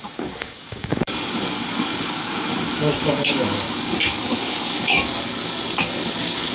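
Food sizzling as it fries in a pan over a wood-fired clay stove (chulha): a steady frying hiss that starts abruptly about a second in. About five short, sharp knocks of a utensil against the pan fall through it.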